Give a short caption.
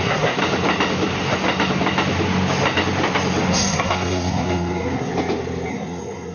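JR West Series 87 (Twilight Express Mizukaze) diesel-hybrid train passing: a steady engine hum under the rumble of the cars.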